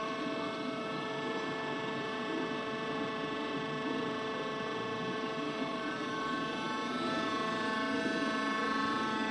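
Worm screen centrifuge running at speed, driven by an electric motor through a set of V-belts: a steady machine whine of several held tones over a rushing noise. It is on its test run after the worn rear main bearing locating diameter, which had been causing bad vibration, was sleeved and machined back to size.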